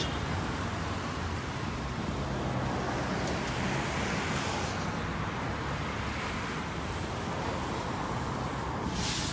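Street traffic noise: a steady roadway rumble with cars passing, one swelling past about four seconds in, and a brief hiss near the end.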